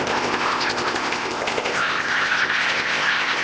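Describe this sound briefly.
LEGO train running along plastic track, a steady rattling clatter of wheels and motor with many fine clicks, over a background hubbub of voices in the hall.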